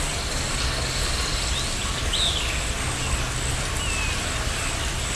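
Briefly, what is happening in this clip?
Steady low background hum with a faint constant high whine.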